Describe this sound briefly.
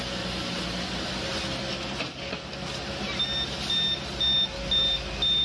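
Heavy diesel engines of an asphalt paver and the dump truck feeding it, running steadily at a constant note.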